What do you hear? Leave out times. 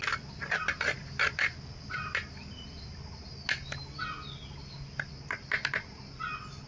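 Chickens clucking, mixed with a metal spatula scraping and tapping the pan as leafy greens are stirred.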